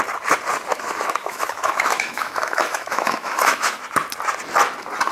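Cardboard packaging and a braided cable being handled, pulled and shifted: a continuous run of small rustles, scrapes and clicks, with a few sharper knocks.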